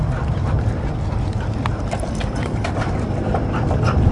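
Dogs' claws and paws clicking on a wooden deck as they walk about: scattered, irregular light clicks.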